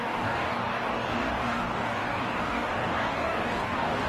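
Steady rushing rumble of Shinkansen train noise, holding level without rising or falling.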